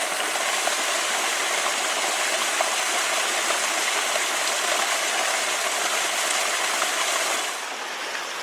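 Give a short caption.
Stream water pouring over a small cascade between boulders, a steady rushing.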